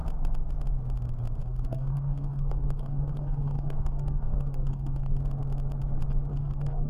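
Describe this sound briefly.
Chevrolet Corvette C6's V8 engine heard from inside the car at track speed, over road and wind noise.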